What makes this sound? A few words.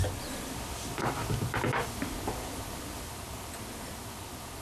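hand tools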